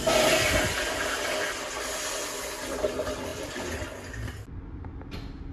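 Sensor-triggered flush-valve toilet flushing. A loud rush of water is strongest at the start, tapers off, and cuts off sharply about four and a half seconds in.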